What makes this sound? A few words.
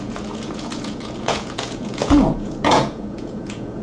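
plastic packaging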